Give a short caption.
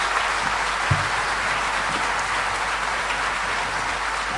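Audience applauding: a dense steady wash of clapping that rises at once and holds, with a few sharper single claps standing out.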